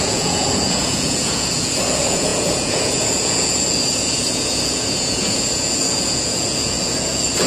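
Four-roll CNC plate rolling machine running: a steady mechanical hum and hiss with a thin high whine. A short low tone sounds right at the start, and a brief knock comes near the end.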